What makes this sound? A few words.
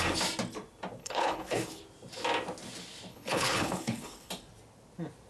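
motorcycle kick-starter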